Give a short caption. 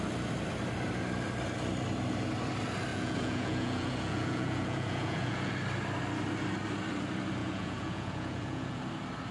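Diesel tractor engines running steadily with a low drone while one tractor tows another, with its loaded trailer, out of mud on a rope.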